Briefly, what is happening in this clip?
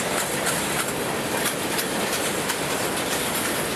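Freight cars of a mixed freight train rolling past close by: steel wheels running over the rails in a steady noise that barely changes as car after car goes by.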